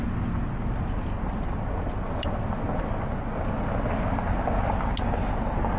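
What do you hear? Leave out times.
Steady low rumble of a car engine idling.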